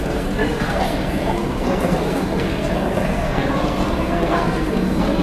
A trial of the now discontinued Sennheiser Ambeo Smart Headsets. I acquired these on Amazon for a very low price. They are not great. They have an intermittent crackle on the right channel and all the features except record are missing on my iphone 6s. For dynamic omnis the mics are not bad. Listen with headphones and see what you think.